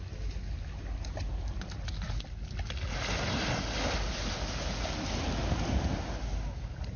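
Small waves breaking and washing up onto the shore, with a louder wave surging in about three seconds in. Wind rumbles on the microphone underneath.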